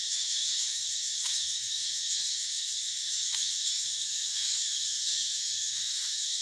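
Cicadas singing in a steady, high-pitched chorus, with two faint clicks about one and a half and three and a half seconds in.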